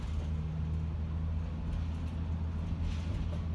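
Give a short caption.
Diesel railcar's engine running as the train pulls away and gathers speed.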